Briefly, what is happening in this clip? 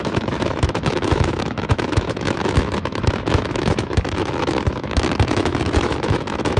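Fireworks display.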